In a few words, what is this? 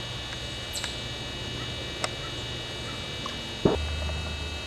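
hum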